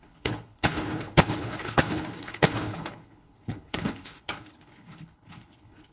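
Ball-peen hammer striking a steel socket used as a driver, about five sharp metallic blows with ringing metal between them, tapping a seal home into a power steering cylinder gland. A few lighter clinks follow as tools are set down on the metal bench.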